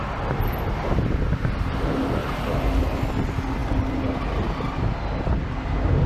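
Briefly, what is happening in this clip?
Wind buffeting the microphone over the steady noise of city traffic, heard from a moving sightseeing bus.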